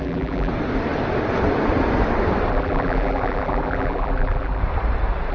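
Small waves breaking and washing up a sandy beach, with wind rumbling on the microphone.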